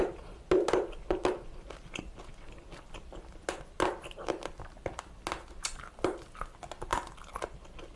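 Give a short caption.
Close-miked chewing of a mouthful of gimbap.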